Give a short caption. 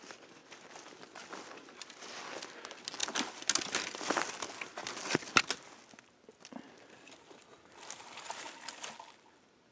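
Footsteps crunching and rustling through dry leaves and debris in irregular bursts.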